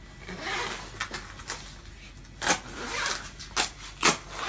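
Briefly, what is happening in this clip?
Zipper of a padded winter jacket being pulled open, with rasps, fabric rustling and several sharp snaps.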